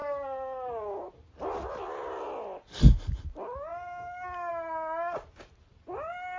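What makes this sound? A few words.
cat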